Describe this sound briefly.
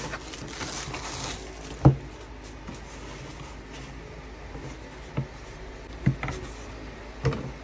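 Flat organizer panels being handled and set down on a desk: scattered knocks and light taps.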